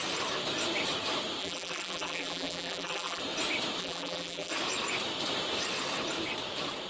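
Automated lens inspection machine running: a steady mechanical hiss and rumble with surges roughly once a second.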